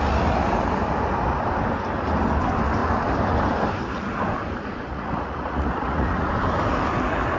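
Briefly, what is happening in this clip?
Road traffic driving past: a continuous wash of car noise.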